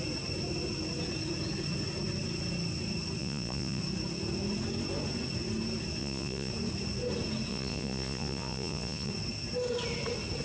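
A steady, high-pitched drone of insects over a low background rumble. About nine and a half seconds in comes one short, louder call that falls in pitch.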